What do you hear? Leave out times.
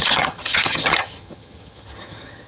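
Pages of a large book being flipped.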